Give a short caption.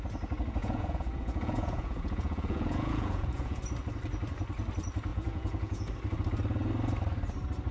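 Small motorcycle engine running steadily while riding over a rough, rocky dirt track, with frequent clicks and knocks from the bike jolting over loose stones.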